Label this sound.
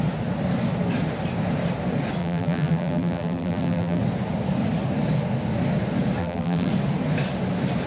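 freight train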